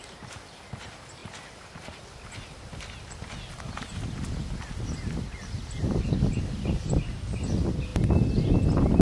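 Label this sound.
horse hooves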